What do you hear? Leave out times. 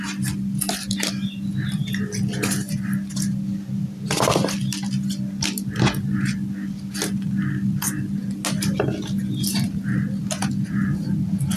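Sheets of printed paper rustling, sliding and being laid down onto piles.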